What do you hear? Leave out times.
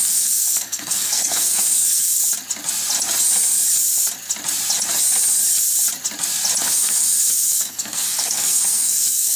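JAM JN10SD fully automatic wire crimping machine running continuously.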